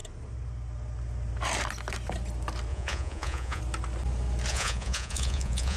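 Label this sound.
plastic crushing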